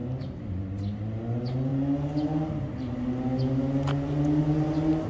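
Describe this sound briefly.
A motor vehicle's engine running close by.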